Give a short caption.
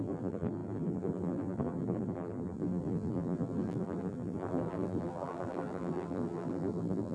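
Strong wind buffeting the microphone, mixed with the steady rush of ocean surf breaking on a sandy beach.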